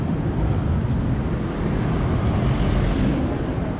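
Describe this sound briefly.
Road traffic going by and steady wind rumble on the microphone of a moving bicycle.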